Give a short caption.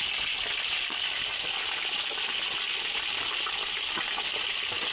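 Whole fish frying in hot oil in a pot: a steady sizzle.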